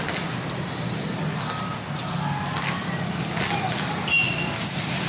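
Small birds chirping in short, scattered calls, some as quick falling sweeps, over a steady low background rumble.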